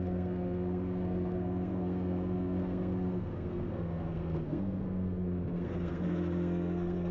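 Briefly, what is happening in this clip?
Turbocharged CA18DET 1.8-litre four-cylinder of a Nissan 200SX S13 running hard under load, heard from inside the car. It holds high revs through long pulls.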